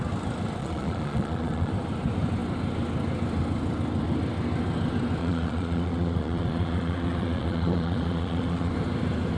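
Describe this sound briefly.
Cessna Citation Mustang's twin Pratt & Whitney Canada PW615F turbofans at taxi power, a steady distant hum and hiss as the jet taxis.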